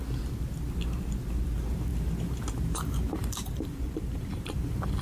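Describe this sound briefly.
Close-miked biting and chewing of a chocolate Oreo donut: soft chewing with scattered sharp crunches and mouth clicks, a few louder ones now and then.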